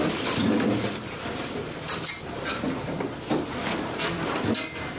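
Classroom clatter of students packing up: bags, desks and chairs knocking, with scattered sharp clicks and thumps over room noise.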